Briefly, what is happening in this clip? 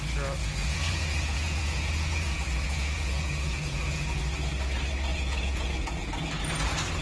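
Chevrolet Monte Carlo's 383 small-block V8 running steadily and loudly.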